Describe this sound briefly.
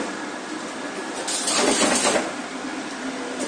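Automatic cardboard partition assembly machine running in a steady cycle.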